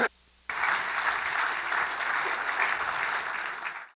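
Audience applauding after a talk. The clapping drops out for a moment just under a second in, then runs on and cuts off suddenly near the end.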